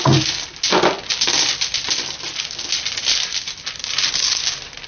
RATTLING CHAIN 2
For the 2021 version of Christmas Carol I recorded myself dragging and dropping and rattling a number of heavy chains. During the Marley Scrooge scene I would clip out segments from these recordings for the chain sounds.
carol, xmas